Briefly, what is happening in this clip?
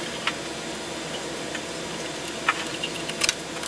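Hand tools clinking and knocking on the metal of an engine as the camshaft sprocket (cam gear) bolts are worked loose, in scattered sharp clicks.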